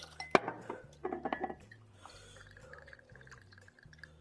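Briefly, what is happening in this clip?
Liquid pouring and dripping.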